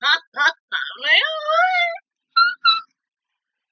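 A woman laughing excitedly in a few quick bursts, then letting out a long, high, wavering squeal and two short squeaks, which stop about three seconds in.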